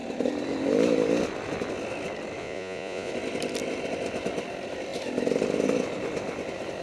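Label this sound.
dirt bike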